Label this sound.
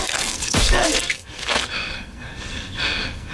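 gasping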